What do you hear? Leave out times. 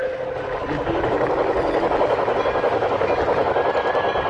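LGB garden-scale model train running along its track, heard close up from a car of the train: a dense, rapid, steady rattle of wheels and drive.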